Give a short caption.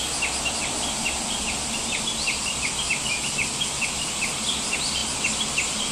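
Steady background hiss with bird and insect chirping.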